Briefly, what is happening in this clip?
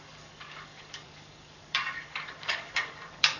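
Steel parts of a 1940 Hercus lathe's saddle and apron being handled and fitted by hand: irregular clicks, taps and short scrapes of metal on metal, with a nut being run onto a threaded shaft end.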